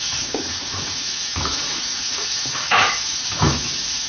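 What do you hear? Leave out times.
Plastic Blendtec blender jar and its lid being handled, with light clicks and knocks.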